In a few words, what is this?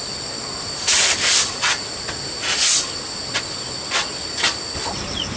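insects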